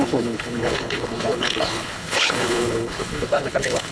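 Voices talking in the background, with one short scraping rustle a little past halfway.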